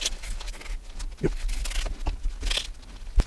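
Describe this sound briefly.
Rubbing and scrubbing dirt off the inside of an opened mobile phone, in irregular strokes with short pauses.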